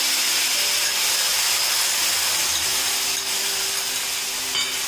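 Tomato puree frying in hot oil in a kadhai, giving a loud, steady sizzling hiss as it spatters and steams.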